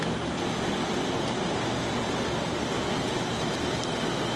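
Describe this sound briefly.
Steady kitchen machinery noise, a broad whooshing hum like a ventilation fan or the roaring wood-fired oven, with scattered clicks and knocks of utensils.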